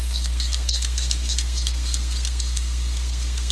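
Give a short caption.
Steady low electrical hum with faint, irregular light clicks over it.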